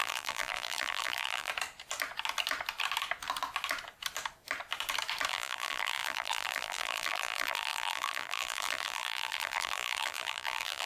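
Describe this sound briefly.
Fast typing on a GK61 60% keyboard fitted with stock, unlubed Thic Thock Marshmallow linear switches (nylon housing, POM stem, progressive spring): a dense run of keystroke clacks, broken by a few short pauses. The typist hears it as a hollow sound with a bit of spring ping, which he puts down to the stock switches and the hollow GK61 case.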